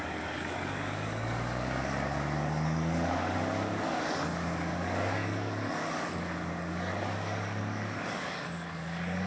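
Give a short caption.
MAN TGA truck's diesel engine revved again and again through its loud 'sound pipe' exhaust with twin tips, in quick regular blips, each a short rise in pitch.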